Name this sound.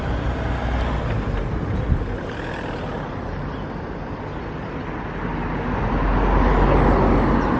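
car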